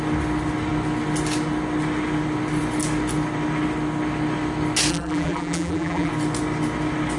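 A steady appliance-like hum with a strong low tone, with scattered small clicks and crackles as cooked shrimp shells are peeled off by hand, one sharper click about four and a half seconds in.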